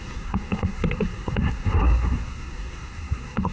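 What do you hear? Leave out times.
Handling noise from the cardboard box of a portable butane stove being held and turned.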